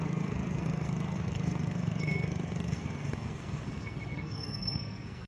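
Car engine and road noise heard from inside a moving car's cabin: a steady low hum, with a brief dropout near the end.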